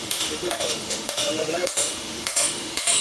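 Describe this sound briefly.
Hand hammer striking a thin steel strip laid on a steel rail.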